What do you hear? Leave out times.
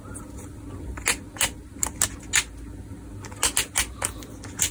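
Sharp metallic clicks and short runs of rapid clicking as the Makita DDF486 drill's metal gearbox housing and its clutch-ball and mode-change parts are handled and worked with a screwdriver.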